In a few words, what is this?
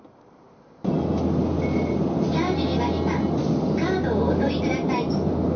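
streetcar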